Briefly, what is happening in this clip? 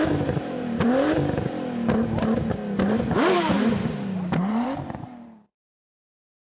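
Turbocharged VR6 engine of a VW Golf idling steadily with the bonnet open.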